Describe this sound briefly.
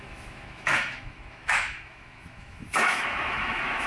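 Cincinnati Bickford drill press.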